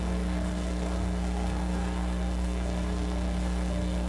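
Loud steady electrical mains hum with no change in pitch or level, with faint voices underneath.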